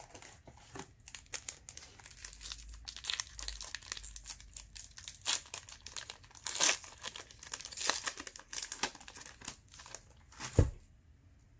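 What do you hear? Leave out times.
Plastic wrapper of a Panini Hoops trading-card pack being torn open and crinkled by hand, a long run of crackling rustles.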